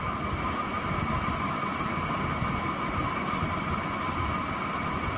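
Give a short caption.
A steady background hum with a constant high whine over a low rumble, like a motor or fan running.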